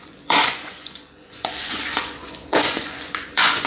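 A metal spoon mixing chunks of raw chicken breast and cut vegetables in a marinade in a bowl: wet scraping, clattering strokes, four of them about a second apart.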